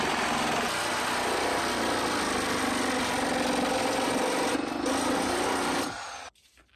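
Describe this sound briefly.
Corded reciprocating saw cutting through a foam-core sandwich panel.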